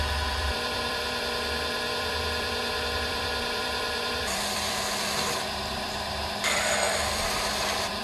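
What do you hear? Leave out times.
Electric pottery wheel's motor humming steadily.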